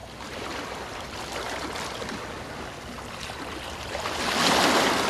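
Sea waves washing onto the shore, a steady rushing hiss that swells as a wave surges in about four and a half seconds in, then eases off.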